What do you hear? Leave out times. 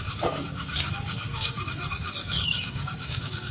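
A rooster crowing.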